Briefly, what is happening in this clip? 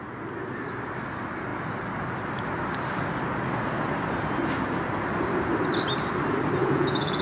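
Small birds chirping over a steady outdoor rumble, while a distant miniature steam locomotive, a scale rebuilt Merchant Navy 4-6-2, works toward the listener and grows louder.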